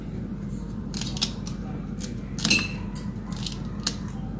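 Kitchen knife cutting pieces off a peeled cassava root held in the hand: a string of short, crisp cuts, about two a second.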